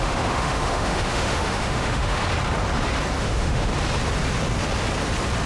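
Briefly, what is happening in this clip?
Nyiragongo's lava lake churning and spattering.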